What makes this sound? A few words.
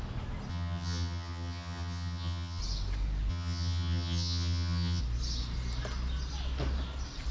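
bird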